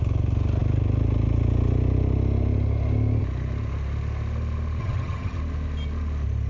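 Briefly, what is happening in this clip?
A BMW R1200GS's boxer-twin engine runs steadily while the motorcycle is ridden along a rough road.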